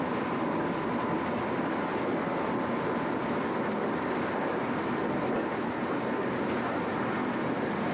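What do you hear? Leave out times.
MI79 electric multiple unit running at speed on RER line B, heard from inside the driver's cab.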